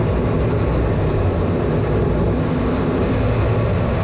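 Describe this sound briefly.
Steady, unchanging noise of an A-10 Thunderbolt II's two General Electric TF34 turbofan engines heard from inside the cockpit.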